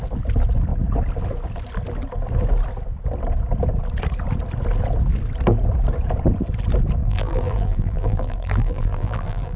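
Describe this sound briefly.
Kayak paddle strokes: the blades of a double-bladed paddle dipping into and lifting out of the water, with splashes and drips at uneven moments. A steady low wind rumble on the microphone lies under them.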